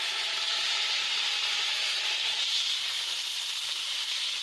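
Drained rice sizzling in hot oil with whole spices in a pan, a steady frying hiss as it is stirred with a silicone spatula.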